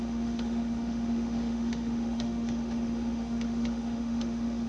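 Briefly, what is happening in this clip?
Laptop keyboard keys clicking as they are pressed one at a time at an irregular pace.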